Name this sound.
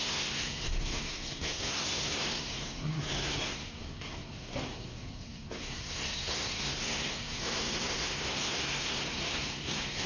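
plastic wrap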